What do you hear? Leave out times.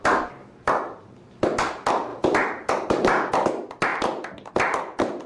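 A slow clap from a small group.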